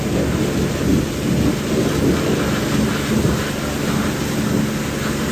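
Water from a hose spraying and splashing over a foam-covered car engine bay, a steady rushing noise, with a steady low machine hum underneath.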